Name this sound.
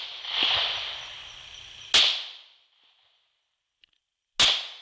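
handgun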